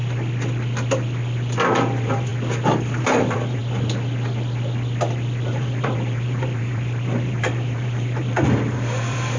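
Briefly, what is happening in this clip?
Scattered small clicks and taps of a plastic product sensor being handled and fitted onto the metal door bracket of a vending machine's delivery bin.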